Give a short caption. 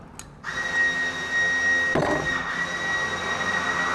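Metal clanks from a brake caliper bracket being handled.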